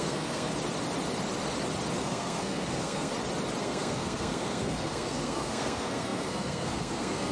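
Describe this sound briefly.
Waterfall: a steady rush of falling water.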